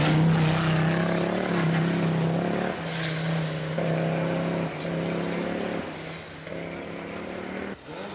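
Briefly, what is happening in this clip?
Historic rally car engine held at high revs as the car passes on a forest stage, its note breaking off and picking up again several times.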